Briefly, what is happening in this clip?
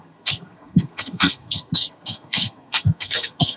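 Typing on a computer keyboard.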